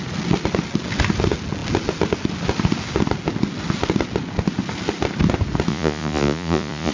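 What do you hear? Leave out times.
Fireworks display in a continuous barrage: aerial shells bursting in rapid, overlapping bangs with no pause.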